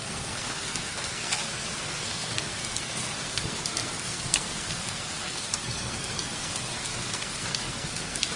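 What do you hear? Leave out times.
Light rain, its drops hitting a window very softly and steadily, with distant thunder rumbling low in the background and swelling a few times.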